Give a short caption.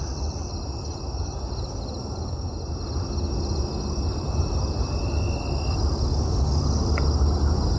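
Night insects trilling steadily in a high-pitched chorus.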